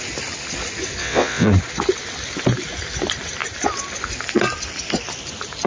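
Scattered light taps and clicks at an irregular pace, with a dull low knock about one and a half seconds in and a sharper click a little past the middle.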